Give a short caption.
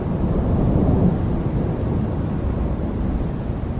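Steady rain falling.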